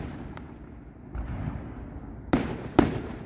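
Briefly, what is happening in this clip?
Fireworks display.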